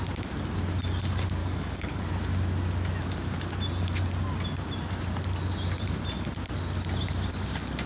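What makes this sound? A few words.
wood fire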